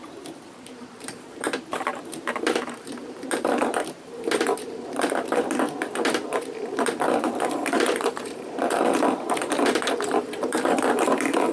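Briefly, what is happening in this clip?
Ping pong balls rolling down plastic Hot Wheels track and through K'Nex flip-flop track switches, a quick run of light clicks and rattles as they knock the switch arms and wooden blocks and drop into plastic chutes.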